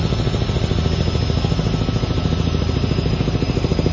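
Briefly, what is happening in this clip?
Helicopter turbine and rotor heard from inside the cabin: a steady high whine that sinks slightly in pitch over the stretch, over a low pulsing rotor beat.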